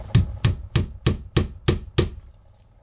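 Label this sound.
hammer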